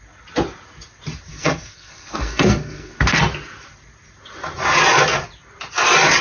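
A few light knocks and taps as a wooden batten and spirit level are handled against a plaster wall, the loudest about two and a half seconds in. Near the end, a pencil scratches along the wall in two strokes, marking a line against the batten.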